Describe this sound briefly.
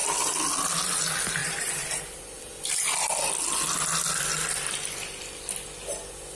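Carrot juice being poured into two drinking glasses, one after the other.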